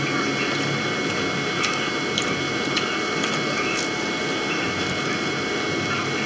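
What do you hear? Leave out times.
Steady hum and hiss of room noise, with a few faint clicks from eating: a fork against a plate and bites of food.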